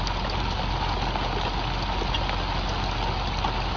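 Steady rain falling on the river surface and the boat, a constant hiss with a low, even rumble underneath.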